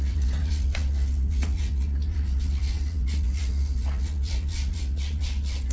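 A serving spoon tapping and scraping lightly against dishes in a few scattered clicks, over a steady low hum.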